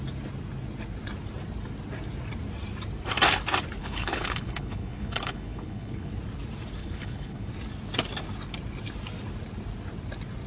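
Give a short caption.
Low steady rumble of a car interior, with a few short crackling rustles of food being handled and eaten.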